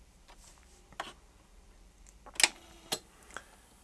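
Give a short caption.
Piano-key transport buttons of a Sanyo portable cassette recorder clunking as they are pressed: a handful of sharp mechanical clicks.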